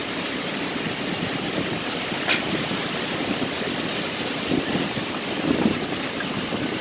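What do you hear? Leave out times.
Hurricane winds rushing steadily through the tree canopy as a continuous hiss of wind in leaves and branches.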